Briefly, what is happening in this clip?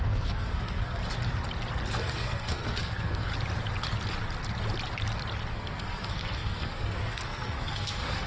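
Shallow creek water rushing steadily over sticks and debris where a small debris dam has just been broken open, with occasional splashes and a low wind rumble on the microphone.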